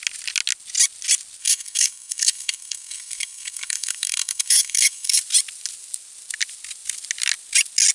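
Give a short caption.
Large boards being handled and slid into place on a timber floor frame: scraping and rubbing with irregular knocks.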